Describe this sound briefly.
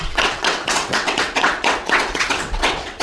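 A small audience applauding, with the separate hand claps easy to pick out.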